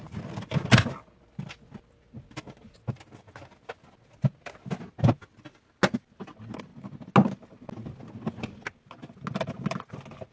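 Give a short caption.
Plastic refrigerator shelves, drawer and parts being pulled out and handled: irregular clicks, knocks and rattles of plastic.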